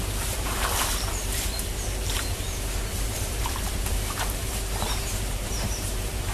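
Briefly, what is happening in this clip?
Splashing steps through shallow standing water, over a low steady hum, with small birds chirping now and then.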